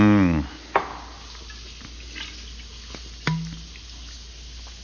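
A man's short wordless vocal sound, about half a second long, after a sip of tea. It is followed by a few light clicks of handling, the sharpest about three and a half seconds in as the cap comes off a plastic milk jug.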